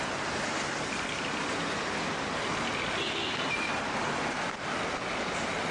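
Steady city street traffic noise: a constant rumble of passing vehicles.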